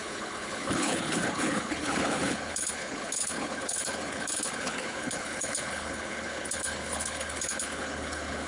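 Irregular clicks and rattles of a half-inch ratchet and a cap-style oil filter wrench socket as a Lexus IS250's canister oil filter cap is worked loose. Under them, a space heater hums steadily.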